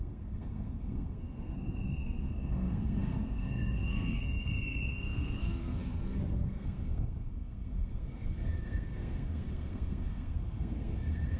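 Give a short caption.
Intercity passenger coaches rolling slowly past at a platform as the train arrives.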